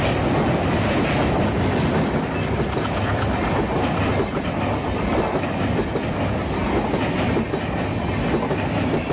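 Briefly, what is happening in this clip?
Twin ALCO WDM-3D diesel locomotives chugging loudly under load, mixed with the clatter of the train's wheels on the rails.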